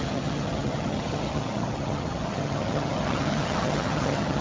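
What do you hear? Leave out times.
Ocean surf breaking and washing up onto a sandy beach.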